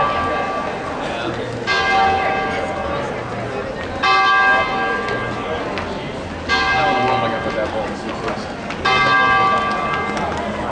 Riomaggiore, La Spezia province - main street
walking along the main street in Riomaggiore. it's bustling with people, restaurants and cafes are full. very lively atmosphere.